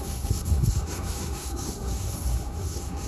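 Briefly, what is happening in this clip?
Vine charcoal stick drawn on its side across drawing paper with very light pressure, a faint scratchy rubbing in repeated short strokes while laying in a background tone.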